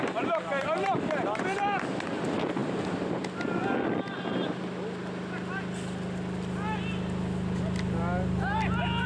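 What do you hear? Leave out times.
Scattered distant shouts from players and spectators on a football pitch, over a steady low mechanical drone made of a few held tones.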